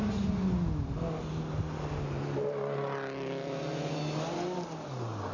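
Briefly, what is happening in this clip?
Rally car engines at full throttle on gravel stages.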